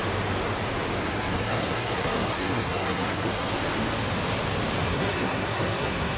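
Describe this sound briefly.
Large, high-volume waterfall.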